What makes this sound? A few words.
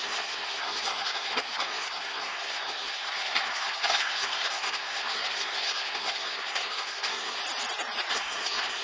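vacuum cleaner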